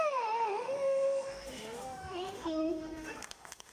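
A young girl's held final sung note bends down and ends about half a second in. Then several children's voices talk and call out over one another, with a few sharp clicks near the end.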